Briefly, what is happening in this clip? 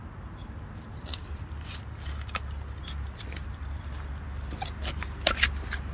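A metal hand trowel digging into crumbly soil.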